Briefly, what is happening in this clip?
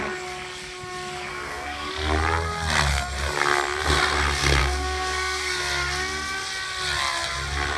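Radio-controlled model airplane's engine and propeller running in flight, its pitch rising and falling again and again as the throttle changes and the plane moves about. A few low rumbles come and go underneath.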